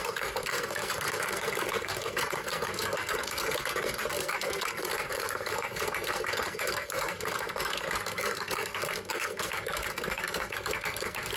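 A roomful of people applauding: a steady, sustained round of clapping from many hands.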